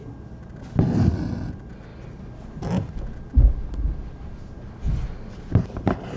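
Handling noise from hand embroidery: scattered light taps and knocks, ending in two sharp clicks in quick succession as the needle hand reaches in.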